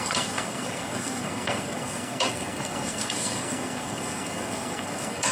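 Meat filling with potatoes frying in a pan with a steady sizzle while it is stirred, the utensil knocking sharply against the pan about five times.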